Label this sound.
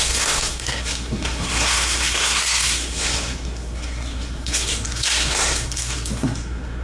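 card packs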